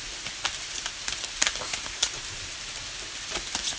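A steady hiss with a few scattered light clicks at irregular moments.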